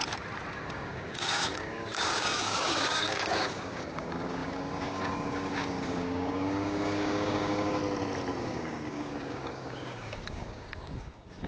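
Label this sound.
snowmobile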